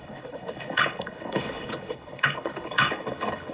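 Sizzix Big Shot die-cutting machine being hand-cranked, with its cutting plates passing through the rollers. It gives a low mechanical rumble broken by about five sharp, irregular clicks and clunks.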